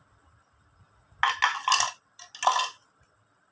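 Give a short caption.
Halved fox nuts (makhana) spooned and tipped from a small glass bowl into a glass bowl of semolina, with a metal spoon scraping and clinking against the glass. Light scratches come first.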